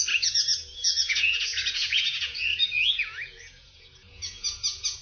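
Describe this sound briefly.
Icterine warbler singing: a long, rapid, varied stream of high chirping and squeaky notes, delivered in four long bouts separated by short pauses.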